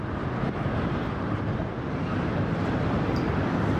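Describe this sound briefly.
Long container freight train rolling across a steel truss railway bridge, a steady rumble of wheels on rails.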